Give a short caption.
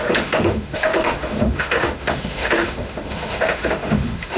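Irregular clinks, knocks and rubbing of tools and fittings at the base of a toilet as it is being installed.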